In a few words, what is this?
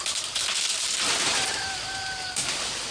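machete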